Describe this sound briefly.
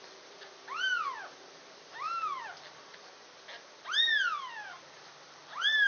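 Newborn kittens mewing.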